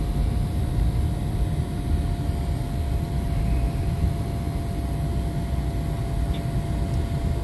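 Cabin noise inside a moving Ford F-250 pickup: a steady low rumble of engine and road, with a thin steady whine above it.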